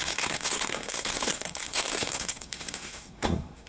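Clear plastic packaging bag crinkling and rustling, with many small clicks, as a small plastic case of nail charms is worked out of it. A single sharp tap comes about three and a half seconds in, and then the handling goes quiet.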